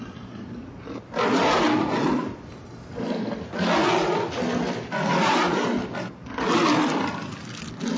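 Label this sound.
cat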